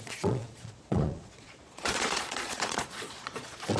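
A deck of divination cards handled and shuffled in the hands: two knocks about half a second and a second in, then a rapid run of crisp card flicks from about two seconds in.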